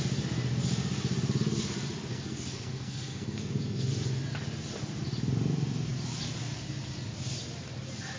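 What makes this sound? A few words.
motorcycle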